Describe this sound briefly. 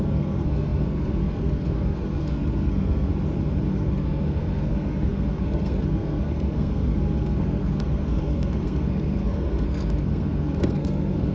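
Cabin noise of a Boeing 737-800 taxiing: its CFM56 engines running at idle with a steady low hum over the rumble of the aircraft rolling along the taxiway.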